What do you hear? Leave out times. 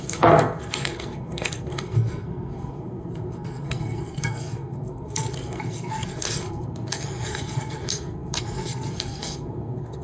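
Blue painter's tape being peeled, torn and pressed onto a stainless steel tumbler: scattered crackles and rustles of the tape.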